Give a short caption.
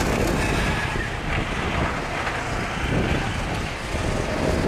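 Sodi RT8 rental karts with four-stroke engines passing on a wet track.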